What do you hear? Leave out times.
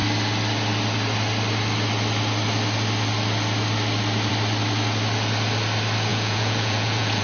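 Steady low machine hum.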